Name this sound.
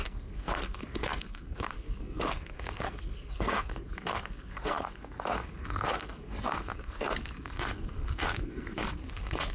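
footsteps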